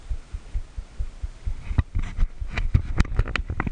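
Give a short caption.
Low, uneven rumbling noise on the camera microphone.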